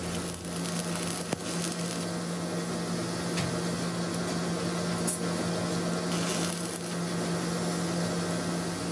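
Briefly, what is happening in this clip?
Stick (arc) welding on a knife blade: a steady hum under the hissing crackle of the arc.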